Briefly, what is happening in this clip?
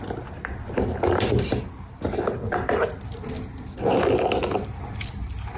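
Handling noise of wristwatches with metal mesh bracelets being picked up and turned over in the hand: irregular light clicks and short rustling scrapes, a few bursts of them.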